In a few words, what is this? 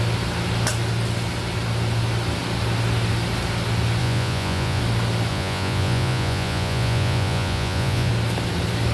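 workshop hum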